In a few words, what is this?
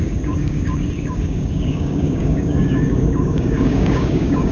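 bird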